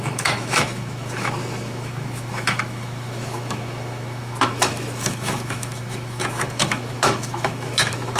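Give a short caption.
Scattered sharp clicks and clacks of small hard objects, coming in irregular clusters, over a steady low hum.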